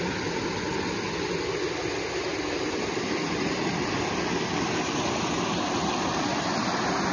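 Steady rush of a waterfall pouring into a rock pool, an even noise without breaks.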